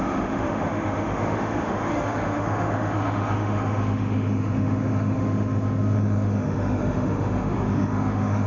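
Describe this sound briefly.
Fiat 480 tractor's three-cylinder diesel engine running steadily under load, driving a wheat thresher through a shaft, with the thresher's machinery running alongside.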